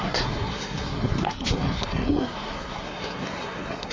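Wind buffeting the microphone over sloshing water while wading with a metal sand scoop, with a few sharp clicks; the noise drops a little past the middle.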